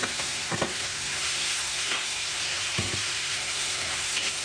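Green beans, chillies and fermented soybean paste sizzling in hot oil in a wok with a steady hiss. A spatula stirring them scrapes and knocks against the pan a few times.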